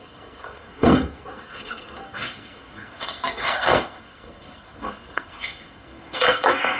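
Clattering of a metal coffee dripper, a glass server and a metal jug as they are handled and set down, with the loudest knock about half a second in, light clinks in the middle and two knocks near the end. A steady hiss sets in just after the last knocks.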